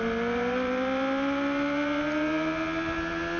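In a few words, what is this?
motorcycle engine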